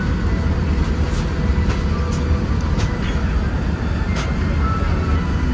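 Steady low rumble and hiss of an airliner cabin in flight, with a few faint light clicks as small toiletry tubes are handled in a cardboard box.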